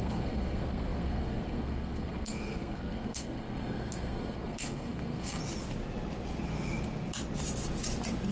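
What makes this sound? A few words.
sticker peeling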